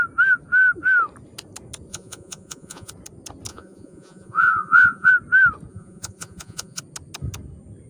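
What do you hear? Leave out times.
Trucukan (yellow-vented bulbul) call.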